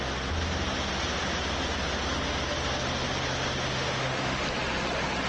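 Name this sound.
waterfall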